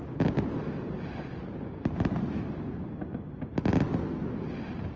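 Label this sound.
fireworks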